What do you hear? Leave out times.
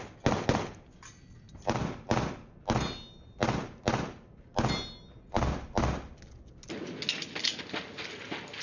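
Rapid pistol shots in a timed competition stage string.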